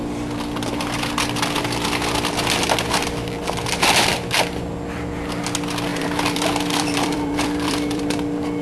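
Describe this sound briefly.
Boxes and wrapped packages being handled on a store shelf.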